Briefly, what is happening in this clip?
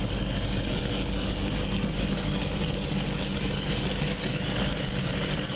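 Kubota KX080-3 excavator's diesel engine running steadily at idle.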